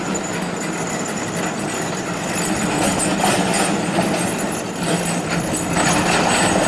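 Vintage streetcar rolling slowly through a track curve: a steady low hum with its wheels clicking irregularly on the rails. It grows a little louder about halfway through as the car comes closer.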